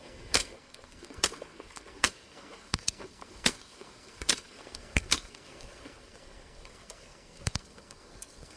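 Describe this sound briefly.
Machete chopping through brush and small branches.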